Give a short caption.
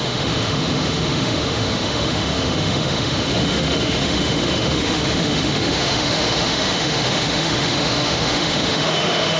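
Artificial-turf yarn production machinery running steadily: belt-driven pulleys, steam-heated drawing rollers and a winder spooling green monofilament yarn, each with its own steady hum and high whine that changes abruptly from one machine to the next.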